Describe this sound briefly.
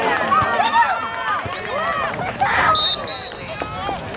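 Several people on a football sideline shouting and cheering over one another during a running play.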